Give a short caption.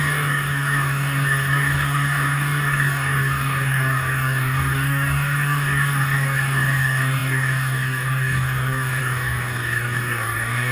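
1974 Rupp Nitro 340 snowmobile's two-stroke engine running steadily under way, heard from on board.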